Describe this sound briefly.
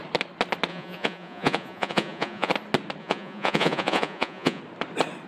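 Aerial fireworks display.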